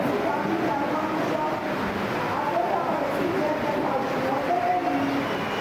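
A person talking over a steady hiss of room noise; the words are not picked up as English.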